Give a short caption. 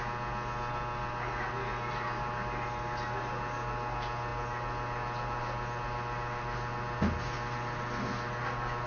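Steady electrical hum.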